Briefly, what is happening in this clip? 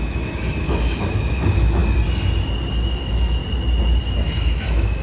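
New York City subway trains running through an underground station: a heavy rumble of wheels on rail with a high, steady electric-motor whine that steps up in pitch.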